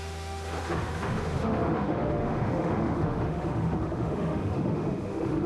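Heavy rain pouring down. About a second in, a loud rolling rumble of thunder breaks in and goes on rumbling under the rain.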